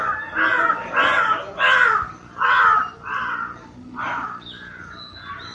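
Crows cawing: a run of harsh caws, about two a second, loudest in the first three seconds and fading to fainter calls after about four seconds.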